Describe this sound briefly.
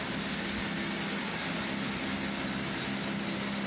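Steady low machine hum with a faint hiss, like a motor or fan running, unbroken throughout.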